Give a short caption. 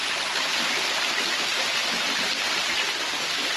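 Water rushing steadily down a stone-cut channel, a constant even rush with no breaks.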